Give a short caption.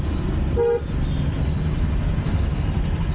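Steady road and engine noise of a car driving in city traffic, heard from inside the cabin.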